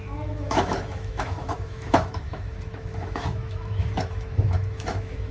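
A metal spoon scraping and knocking against a nonstick pan while roasted peanuts are stirred through sticky melted jaggery, with about seven sharp knocks at irregular intervals over a steady low hum.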